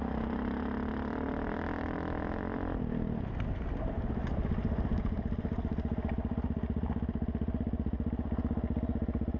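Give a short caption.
Suzuki DRZ400S single-cylinder four-stroke engine running under way on a dirt road, its pitch stepping up and down several times through gear changes and throttle, over a constant low rumble.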